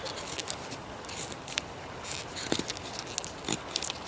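Carbon-steel blade of a Condor Stratos knife cutting with short, irregular strokes: a string of quick, crisp scrapes and clicks, a few louder ones in the second half.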